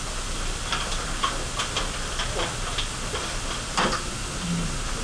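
Pencil writing on paper: light, irregular ticks and taps of the lead, with one sharper tap about three and a half seconds in.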